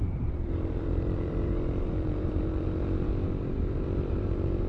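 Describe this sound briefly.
Motorcycle engine accelerating through the gears: its pitch climbs steadily, drops sharply at three upshifts, and climbs again after each. Two brief sharp ticks are heard during the run.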